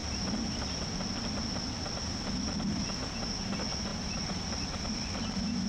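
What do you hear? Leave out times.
Insect chorus: a steady, high-pitched trill from crickets or similar insects.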